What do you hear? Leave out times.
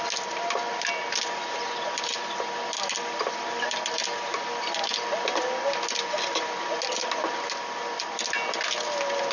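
Many quick, scattered clicks and taps of paper letters and cutouts being handled and pressed onto a bulletin board, over a steady faint tone.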